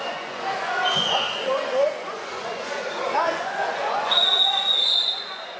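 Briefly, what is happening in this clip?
Wrestling hall full of chattering and calling voices, with a referee's whistle.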